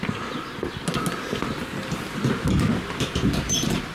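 Scattered light clicks and knocks of footsteps and a plastic strip curtain brushing past as someone walks through a doorway into a small wooden hut.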